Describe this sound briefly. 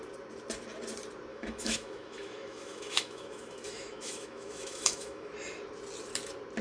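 Small handling sounds of paper and craft materials: scattered sharp clicks and brief rustles over a steady low hum.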